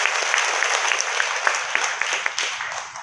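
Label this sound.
applause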